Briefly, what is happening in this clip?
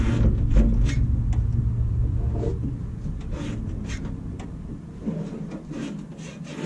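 Jeep Wrangler TJ hood being closed.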